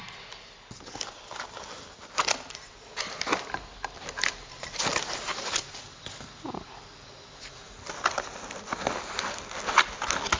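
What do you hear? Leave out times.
Packaging and machine parts being handled during an unboxing: irregular rustling and scraping of cardboard and packing material, with light knocks as parts are lifted out and set down.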